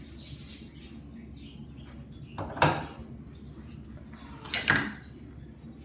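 A black frying pan being handled while cooked food is emptied from it onto a plate. There is light scraping at first, then two sharp knocks of the pan about two seconds apart.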